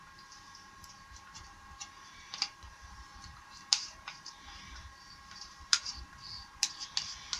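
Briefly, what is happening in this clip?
Scattered small clicks and scrapes of a thin wooden stick working glue into a Domino mortise in a beech door rail.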